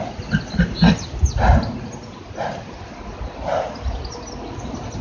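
Several short, faint animal calls, about five of them spaced roughly a second apart.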